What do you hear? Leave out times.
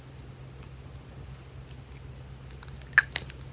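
Scissors snipping through lipstick sticks close up.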